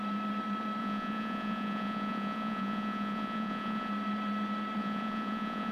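Steady hum with a few constant tones under a faint hiss: news helicopter cabin noise picked up through the reporter's microphone on the live feed.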